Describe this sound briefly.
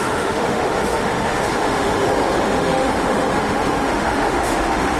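A Т-150К tractor's ЯМЗ-236 V6 diesel engine running steadily at idle, warming up, with a few light clicks part-way through.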